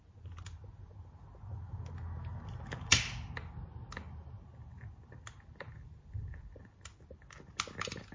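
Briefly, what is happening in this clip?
A long utility lighter clicking and a wooden candle wick catching and starting to crackle: scattered soft, sharp clicks.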